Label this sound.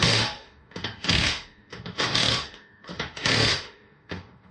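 impact wrench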